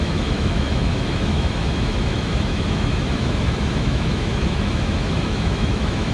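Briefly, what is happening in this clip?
Steady rushing noise on the flight deck of an Airbus A320 in flight during descent, deepest in the low range, with a faint high steady tone above it.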